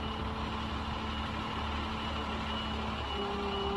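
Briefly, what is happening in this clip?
Heavy forklift's engine running under load as it carries a small steam locomotive on its forks.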